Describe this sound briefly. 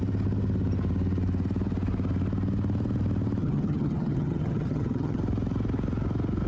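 Motorcycle engines running steadily as the bikes ride along a road.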